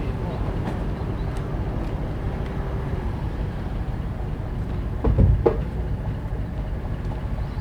南寮漁港, Lüdao Township - In the dock
In the dock
Zoom H2n MS +XY
Lyudao Township, Taitung County, Taiwan, 31 October 2014